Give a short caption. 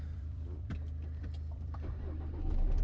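Inside the cabin of a 2012 Kia with a 2.2 diesel engine: a low engine hum with a few light clicks from handling the controls.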